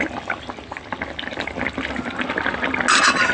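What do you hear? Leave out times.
A thick curry of dried jute leaves and fish bubbling at a simmer in a pot, with a steady crackle of small pops.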